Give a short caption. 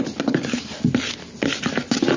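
A bare hand working cake mixture in a plastic bowl: quick, rhythmic, repeated wet squelches and slaps.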